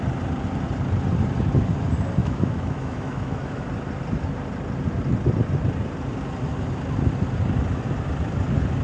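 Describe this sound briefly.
Roadside outdoor ambience: a steady low rumble with irregular low thumps and no distinct event.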